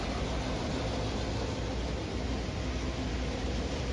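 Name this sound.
diesel train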